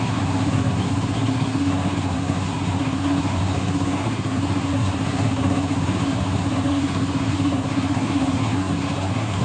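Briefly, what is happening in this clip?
Band sawmill's drive running steadily without load, a constant loud mechanical hum that does not change in pitch. The blade is not cutting while the log is being set on the carriage.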